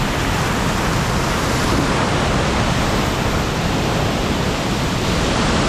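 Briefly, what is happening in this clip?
Steady rush of a high, fast river churning through whitewater below a dam spillway.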